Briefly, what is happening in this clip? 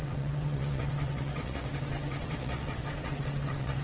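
Felt-tip marker scratching rapidly back and forth on paper while colouring in, with a steady low hum underneath.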